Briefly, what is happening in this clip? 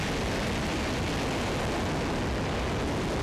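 An RS-25 liquid-hydrogen/liquid-oxygen rocket engine firing on a test stand during a static hot-fire test: a loud, steady, unbroken rush of noise that holds constant throughout.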